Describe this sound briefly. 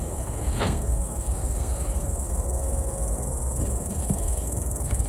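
Insects chirring in the surrounding grass and trees: a steady high-pitched drone that does not let up.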